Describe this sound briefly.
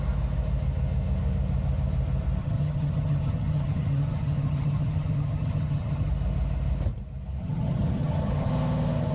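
1958 Chevrolet Cameo pickup's engine heard from inside the cab, running steadily at idle.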